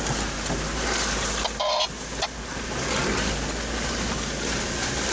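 A 4x4 driving slowly along a rough woodland trail, heard from inside the cab: steady engine and tyre rumble with small knocks and rattles. About one and a half seconds in, a brief loud squawk cuts through.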